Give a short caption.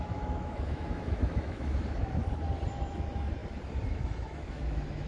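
A large vehicle rumbling steadily.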